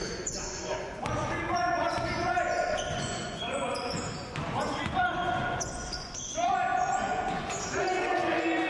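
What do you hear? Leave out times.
Sounds of an indoor basketball game: a ball bouncing on a wooden gym floor, with players' voices throughout.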